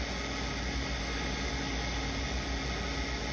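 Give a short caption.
Belt-driven sharpening wheel running steadily while a Damascus steel chef knife blade is ground against its edge, giving a constant whirring hiss.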